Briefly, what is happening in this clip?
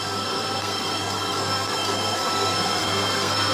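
IBDTG UV roll-to-roll DTF printer printing and running normally.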